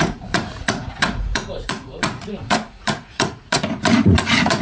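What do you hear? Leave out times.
Hand adze (keser) chopping into the inside of a mulberry-wood saz bowl as it is hollowed out.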